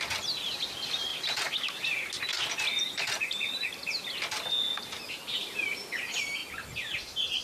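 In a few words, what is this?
bobwhite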